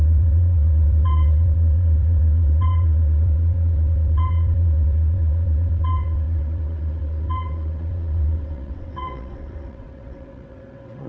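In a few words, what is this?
elevator motor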